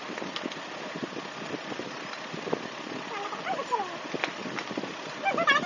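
Mostly low room noise, with a few soft voice sounds about three and a half seconds in and a girl's speech starting near the end.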